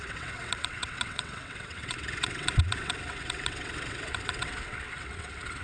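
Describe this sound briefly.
Racing go-kart engine running on board the kart, its note rising and falling with the throttle, with frequent sharp clicks and knocks over it.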